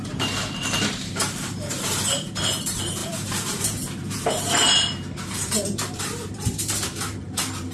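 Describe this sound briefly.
Dishes and metal utensils being handled: a run of irregular knocks and clatter, with several short ringing clinks.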